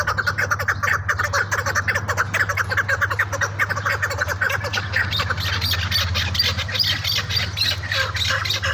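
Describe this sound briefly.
Caged chukar partridges calling.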